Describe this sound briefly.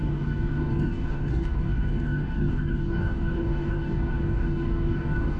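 Boeing 737 engines heard from inside the cabin during the landing roll.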